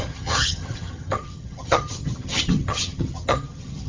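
Scattered light knocks and rustles, with a few soft thumps in the second half, from a person moving close to the camera.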